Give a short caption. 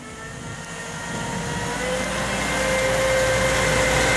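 Manitou MRT2145 telehandler's diesel engine running as the machine drives past and away, with a steady whine over the engine note.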